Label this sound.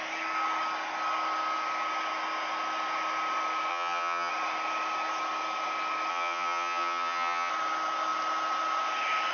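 heat gun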